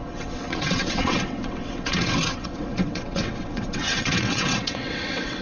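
Plastic model-kit runners (sprues) clicking and clattering against each other as they are picked up and moved about by hand, in several short bursts.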